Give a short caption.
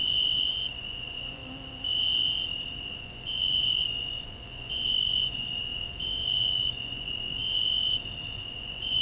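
Crickets chirping.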